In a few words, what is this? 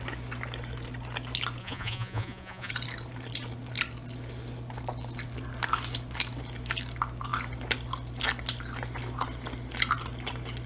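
chewing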